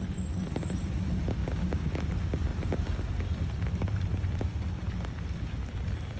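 Rain falling on the water and the shore, with scattered sharp drop hits, thickest in the middle, over a steady low rumble.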